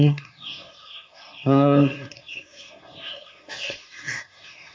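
Birds chirping repeatedly with short, high, falling notes, broken twice by a short, loud, low-pitched call, once at the start and again about two seconds in.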